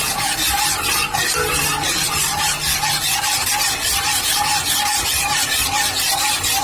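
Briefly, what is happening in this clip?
Metal spoon scraping round the bottom of a saucepan in quick, continuous stirring strokes, keeping a lemon-and-orange cornstarch glaze moving over the heat as it thickens. A few louder knocks of spoon against the pan come through, over a faint steady tone.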